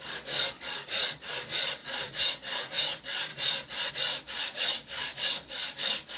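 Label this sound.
hand saw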